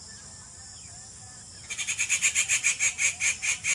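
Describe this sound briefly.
Cuckoo calling.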